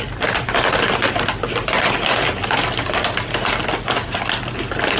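Plastic chip bag crinkling as it is handled and opened, a dense run of crackles starting about half a second in.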